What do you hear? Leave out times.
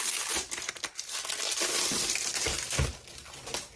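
Packaging crinkling and rustling as it is unwrapped by hand.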